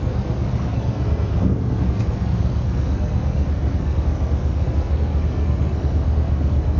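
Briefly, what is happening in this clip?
City street traffic.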